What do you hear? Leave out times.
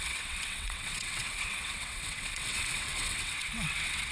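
Sandstorm wind of around 50 knots buffeting a helmet camera's microphone: a steady rushing with a deep rumble that swells in gusts.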